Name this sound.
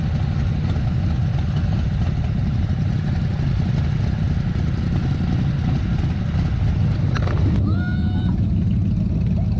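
wind noise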